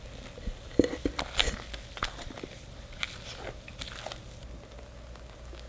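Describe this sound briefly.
Kitchen utensil handling.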